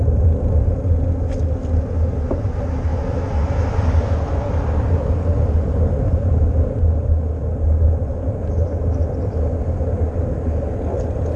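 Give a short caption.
Wind rumbling on a bicycle-mounted GoPro's microphone, with steady road noise from the moving bike.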